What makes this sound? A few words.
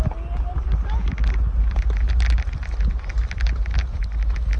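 horse hooves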